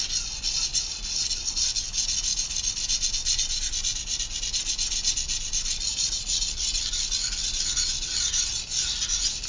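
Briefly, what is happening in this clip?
Steel knife blade being sharpened on a Naniwa Professional (Chosera) 600-grit whetstone: a steady run of quick back-and-forth grinding strokes.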